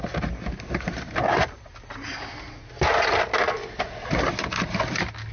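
Items being lifted out of a plastic storage cubby in a car's rear side panel: rustling and a series of knocks and clunks as a plastic tool case and loose gear are handled. The loudest knock comes about two and a half seconds in.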